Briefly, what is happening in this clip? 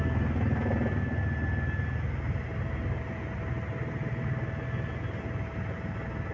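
Helicopter engine and rotor noise heard from inside the cabin: a steady low rumble with a rhythmic rotor beat and a thin, steady whine above it.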